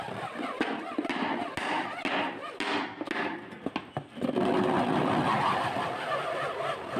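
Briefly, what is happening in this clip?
Fingers rubbing and squeezing an inflated latex balloon.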